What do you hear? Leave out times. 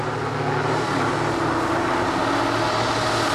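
Tatra 813 8x8 truck's diesel engine held at high revs under heavy load while it climbs a steep muddy slope.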